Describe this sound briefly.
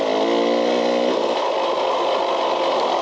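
KTM off-road motorcycle engine under the rider, revving up and falling back again and again as the throttle is worked over rough trail.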